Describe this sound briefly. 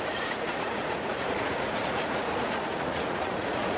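Gravity slate train of narrow-gauge slate wagons coasting downhill with no locomotive: iron wheels rolling and clattering over the rail joints in a steady run.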